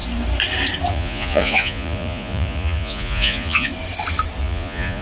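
Small irregular drips and trickles of pond water falling from a wet cupped hand holding a just-caught fish, over a low steady rumble.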